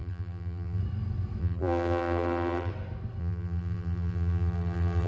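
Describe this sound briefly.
Multi-chime air horn of CSX 3183, a GE ES44AH diesel locomotive, sounding three blasts, long, short, long, as it approaches.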